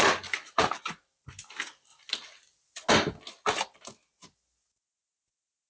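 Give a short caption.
Puffy slime squeezed and folded by hand, trapped air pockets popping with sharp crackling clicks.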